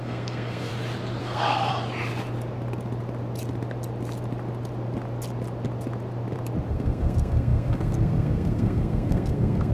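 A steady low drone, joined about six and a half seconds in by a regular low pulsing throb, like a tense background score, with faint footsteps of a group walking.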